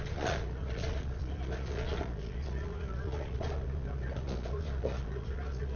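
Steady low electrical hum, with a few faint taps and rustles from trading-card packs and paper being handled on the table.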